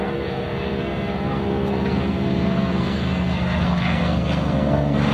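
FG-1D Corsair's Pratt & Whitney R-2800 radial engine and propeller running steadily on its takeoff run, growing louder, with a rush of propeller noise building about four and a half seconds in.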